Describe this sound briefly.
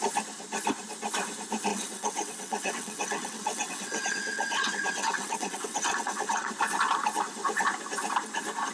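Crampton-type 4-2-0 steam locomotive running along the line: a fast, dense clatter of exhaust beats and rattling running gear.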